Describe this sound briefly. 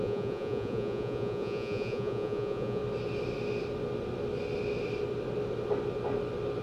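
Belt grinder running with a steady hum while the corners of a steel forging die are ground against its belt.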